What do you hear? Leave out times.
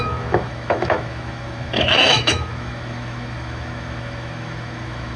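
Metal clinks and knocks from a mini tire changer and the wheel on it being handled.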